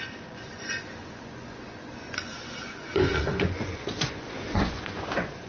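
Length of steel angle set down on the bench with one sharp metal clank, followed by several lighter clinks and knocks as it is shifted into place.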